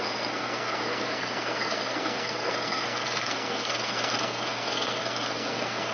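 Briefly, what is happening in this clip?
Irregular metal clicks and clanks of steel collet chuck holders and hand tools (a wrench and pliers tightening an ER16 collet nut) being handled on a bench.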